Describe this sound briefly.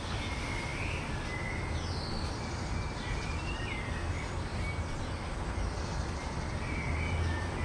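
Outdoor background with scattered short bird chirps and a steady low hum.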